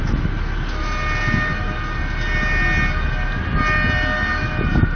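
A vessel's horn sounding a steady multi-tone chord for about four seconds, starting about a second in, with a brief break near the end, over a steady low rumble from the moving boat.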